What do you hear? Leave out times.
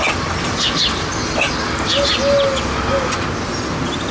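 Muscovy ducklings peeping: many short, high chirps repeating irregularly.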